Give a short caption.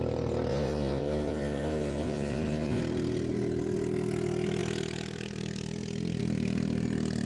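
A small single-cylinder boat engine running hard close by, its pitch rising and falling with the throttle.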